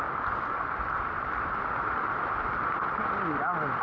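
Heavy rain falling steadily on leaves and ground, mixed with the rushing of a swollen, muddy river.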